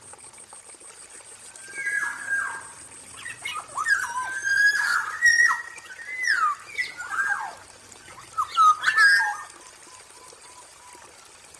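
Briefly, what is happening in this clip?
Male black-naped oriole singing.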